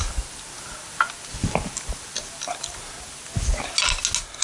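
Ratchet wrench clicking while undoing bolts on a tractor final drive housing, with a few dull knocks and a quick run of clicks near the end.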